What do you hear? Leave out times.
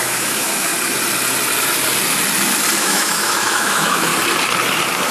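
Model train running on the layout out of sight: a steady whirr of its electric motor and wheels on the track.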